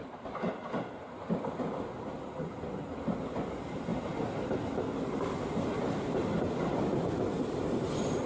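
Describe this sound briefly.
Tobu 10000 series six-car electric train passing close by at low speed, its wheels clicking over rail joints and points.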